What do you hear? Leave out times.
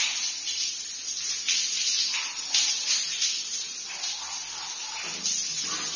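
Water running steadily and splashing as a man rinses his hair, with a steady hiss.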